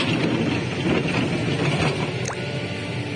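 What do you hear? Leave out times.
A Sumitomo SH350LHD excavator digging rocky soil: its diesel engine working under load while the steel bucket scrapes through earth and stones, with repeated knocks and clanks of rock against the bucket.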